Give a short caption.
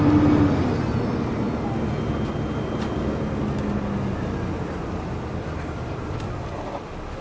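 A 2002 MCI D4000 coach's Detroit Diesel Series 60 engine, heard inside the cabin from the rear seats, pulling the bus along.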